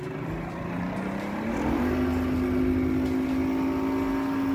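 Mercury 200 EFI outboard, a two-stroke V6, throttling up: its pitch climbs for about two seconds as the boat gets under way, then holds steady at cruising speed.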